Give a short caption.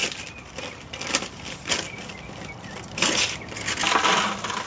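Paper sack of dry concrete mix rustling and crinkling as the powder is poured out into plastic five-gallon buckets. The rustle and hiss come in uneven spells.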